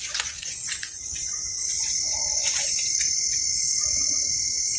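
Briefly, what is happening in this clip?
Night insect chorus.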